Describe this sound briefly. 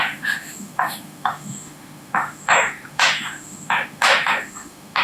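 Chalk writing on a blackboard: a dozen or so short, faint scratches and taps at an uneven pace as words are written out.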